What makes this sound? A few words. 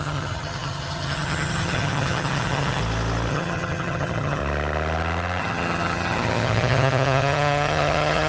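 car engine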